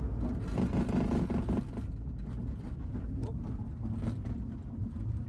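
Glider rolling on its main wheel over a grass airfield after landing: a steady low rumble with the cockpit rattling, louder about half a second in, with a few light knocks later on.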